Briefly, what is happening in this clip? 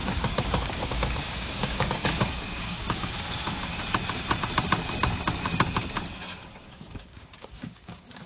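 Hoofbeats of a keg-shod bay filly moving in the single-foot, an even four-beat ambling gait, on a dirt track.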